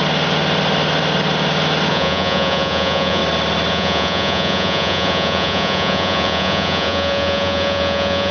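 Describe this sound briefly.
Tracked skid steer's engine running steadily with its Fecon hydraulic forestry mulcher drum spinning free, a steady whine over the engine drone.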